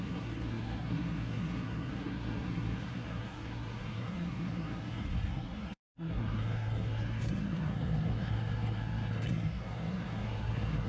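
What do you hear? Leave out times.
An engine running steadily.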